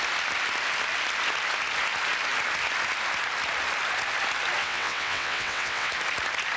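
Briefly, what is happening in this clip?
Audience applauding steadily, one long, unbroken round of clapping.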